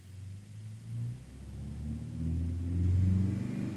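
A low rumble that swells over a few seconds, loudest near the end.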